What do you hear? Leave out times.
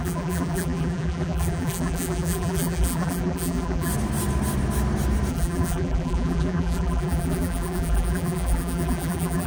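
Graphite pencil scratching across paper in runs of quick, repeated sketching and shading strokes, over a steady low hum.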